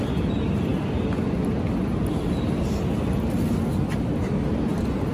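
Steady low rumble of a crowded bullet-train platform, with a few faint clicks and knocks.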